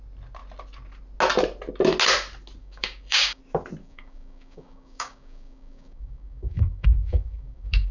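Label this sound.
packaging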